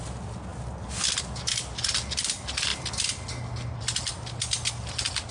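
Rapid ratcheting clicks in short bursts, two to three a second, starting about half a second in, with a brief pause near the middle.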